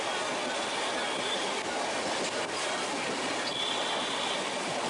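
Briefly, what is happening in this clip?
Indian Railways sleeper-class coach running along the track, heard from inside: steady noise of the wheels on the rails.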